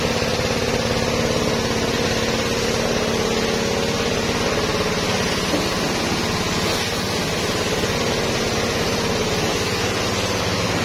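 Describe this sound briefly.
Pressure washer running steadily, its pump motor humming under the hiss of the spray jet from the lance.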